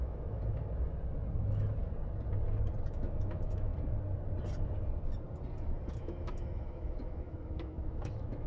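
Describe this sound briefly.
Volvo FH truck's diesel engine running with a low, steady rumble.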